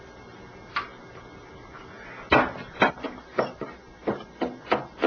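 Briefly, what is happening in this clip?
Chess pieces being set down on a board: one sharp click.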